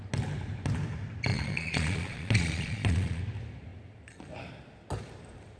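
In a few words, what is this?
basketball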